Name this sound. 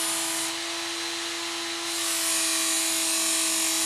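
angle grinder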